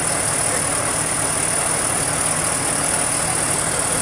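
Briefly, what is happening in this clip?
Kirovets K-700 tractor's diesel engine running steadily at an even speed.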